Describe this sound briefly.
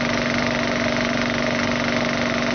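Steady, unchanging rough mechanical drone with a constant low hum and a higher whine held over it.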